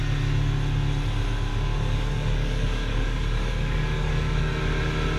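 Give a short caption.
A boat's engine heard from inside the cabin, running steadily at low speed.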